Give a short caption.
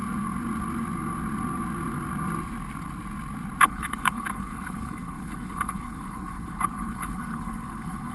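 Rigid inflatable boat's engine running under way, with water and wind rush.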